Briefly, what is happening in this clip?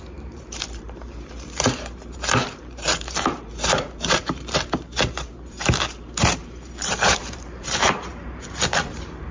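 Large knife chopping shredded cabbage on a cutting board.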